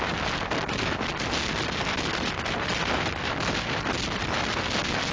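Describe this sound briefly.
Wind buffeting the microphone held out of a moving passenger train's window, over the steady running noise of the train on the track.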